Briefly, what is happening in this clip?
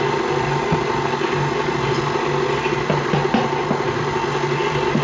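KitchenAid Classic tilt-head stand mixer running steadily, its flat beater churning thick batter in the stainless steel bowl with a pulsing motor hum.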